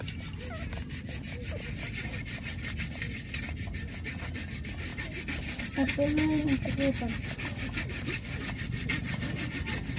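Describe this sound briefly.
Newborn puppies suckling at a mother dog's teats, a steady rapid wet smacking and rasping.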